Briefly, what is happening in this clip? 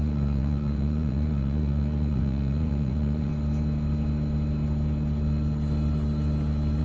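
Steady low mechanical hum made of several constant tones, from a running motor or fan.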